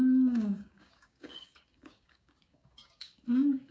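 A woman eating with her mouth full: a drawn-out hummed 'mmm' at the start and a shorter one about three and a half seconds in, with soft chewing and small clicks of a spoon and fork against the dishes in between.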